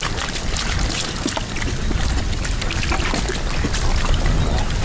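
Catfish splashing and slapping in shallow muddy water as they are grabbed by hand: irregular wet splashes and clicks.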